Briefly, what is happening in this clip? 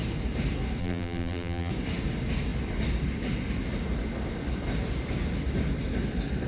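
Container freight train rolling past.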